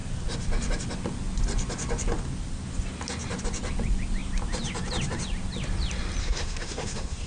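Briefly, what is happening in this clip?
A coin scraping the scratch-off coating from a lottery ticket, in many short, quick strokes in groups with brief pauses between them.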